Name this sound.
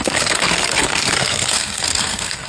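plastic packet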